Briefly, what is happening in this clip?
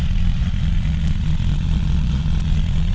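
2017 Suzuki GSX-R1000R's 999.8 cc inline-four idling steadily through a Yoshimura aftermarket exhaust, with no revving.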